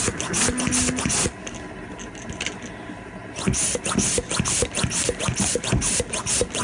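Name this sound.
balloon pump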